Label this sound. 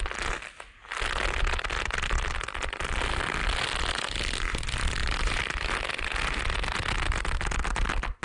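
leather gloves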